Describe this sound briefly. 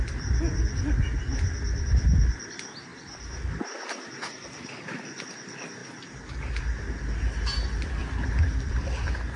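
Outdoor ambience.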